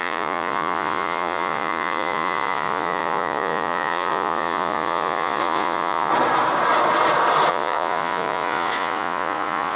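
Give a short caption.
Airbus A319 jet engines on landing approach.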